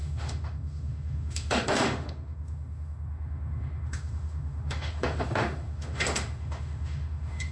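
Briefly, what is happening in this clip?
Small parts and tools being handled on a wooden workbench: a few scattered knocks and clicks.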